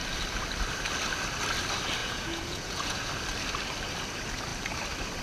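River water rushing over a shallow riffle and washing against a kayak's hull as it is paddled through, a steady rushing hiss. The sound is muffled by a GoPro's waterproof case.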